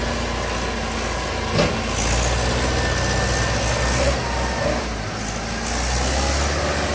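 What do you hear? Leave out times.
Tractor diesel engine running steadily, its engine speed changing a couple of times.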